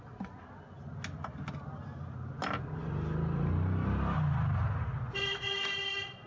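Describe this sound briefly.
Small clicks of plastic clips as a phone's housing is prised apart.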